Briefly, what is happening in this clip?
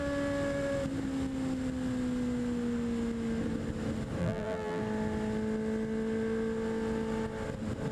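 Honda Hornet 600's inline-four engine cruising at highway speed, about 120 km/h, with heavy wind rush on a helmet-mounted camera.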